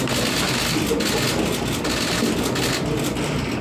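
Room noise in a press room: a steady low hiss with faint, indistinct voices in the background and one brief soft blip about two and a half seconds in.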